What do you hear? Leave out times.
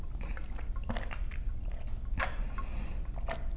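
Close-miked mouth sounds of drinking from a water bottle through its spout: small wet clicks and swallows.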